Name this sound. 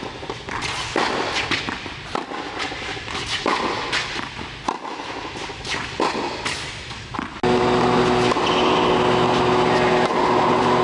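tennis ball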